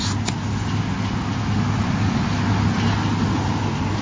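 A steady low hum under light rustling and a couple of small clicks from photobook pages being handled near the start.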